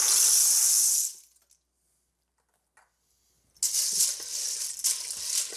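Dry pasta shells pouring from a cardboard box into a stainless steel pot of broth: a rush of rattling for a little over a second. After a pause, the shells rustle and clatter again as a hand pushes them around in the pot.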